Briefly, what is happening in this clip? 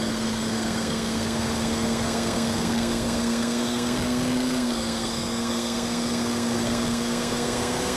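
ParkZone P-47 RC model's electric motor and propeller whining steadily in flight, heard close up from a camera on the airframe, with wind rush underneath.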